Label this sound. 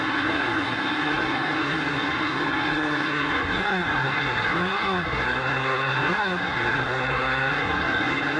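race car engine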